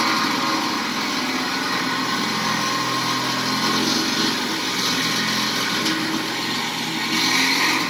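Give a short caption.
Power cutting tool running steadily as it cuts through the thin, weathered steel of a mobile home's trailer frame.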